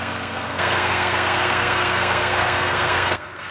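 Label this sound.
traffic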